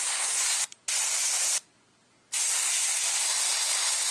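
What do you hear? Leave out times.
Gravity-feed airbrush spraying paint at about 27 psi.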